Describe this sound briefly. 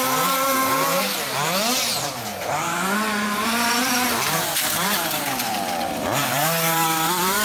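Zenoah 26cc two-stroke engine of a 1/5-scale FG Mini Challenge RC car, revving up and dropping back again and again as the car accelerates and brakes around the track.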